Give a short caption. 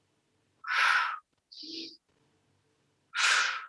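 A woman breathing hard through push-ups.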